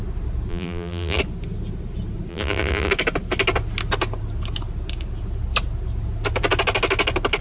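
Marmoset nibbling at a plush toy: sharp clicks, a few single ones and two quick runs of about a dozen a second, over a low steady hum.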